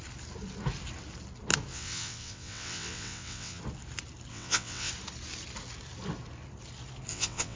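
Flat-leaf parsley stems being snapped off by hand: a few sharp snaps, the last two close together, with soft rustling of the leaves over a steady low rumble.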